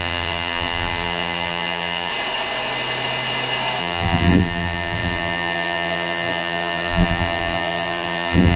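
Rewound 0.75 hp three-phase induction motor running unloaded from a variable-frequency drive at about 95 Hz: a steady electric hum and whine with a high thin tone from the drive. About halfway through, one tone slides a little lower in pitch. Three short dull knocks come near the middle and end.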